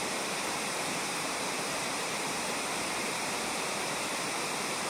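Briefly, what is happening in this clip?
Steady rush of a clear mountain river flowing over a shallow gravel bed.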